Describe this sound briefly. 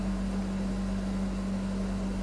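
A steady low hum.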